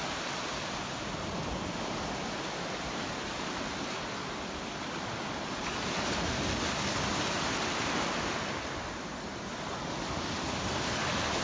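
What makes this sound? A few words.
ocean waves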